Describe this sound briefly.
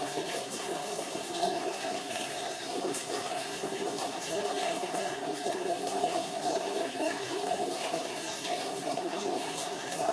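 Steady rushing noise with a constant hum running under it, even throughout.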